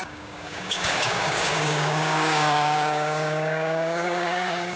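Rally car engine held at high, fairly steady revs, growing louder to a peak about halfway through, then easing slightly before cutting off abruptly near the end.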